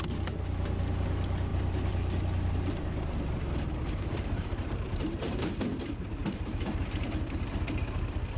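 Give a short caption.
A Universal U445 tractor's diesel engine running steadily, driving a screw-cone log splitter through a shaft, while the spinning cone bores into a large log round and the wood cracks as it splits.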